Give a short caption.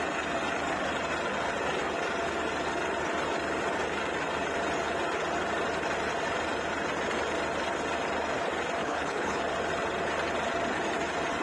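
Borewell drilling rig's engine running steadily and loudly, with a constant whine over it.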